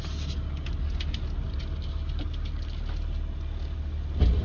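BMW E36's engine running, a steady low rumble heard from inside the cabin, with a louder low surge near the end.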